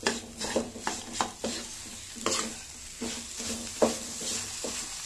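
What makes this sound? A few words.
spatula stirring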